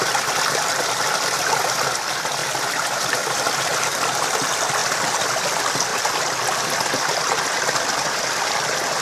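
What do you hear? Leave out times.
A small mountain stream running over rocks close by, a loud steady rush of water.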